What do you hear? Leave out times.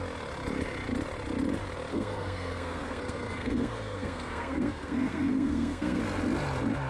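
Hard enduro dirt bike engine revving up and down again and again as the throttle is worked over rough ground, with some clatter and scraping.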